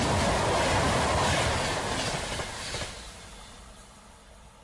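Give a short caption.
Indian Railways express, hauled by a WAP-7 electric locomotive, passing at speed.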